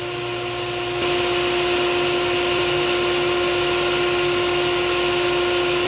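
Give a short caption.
Table saw with a regular blade running with a steady hum, making two shallow 1/4-inch-deep cuts through a small clamped wooden piece.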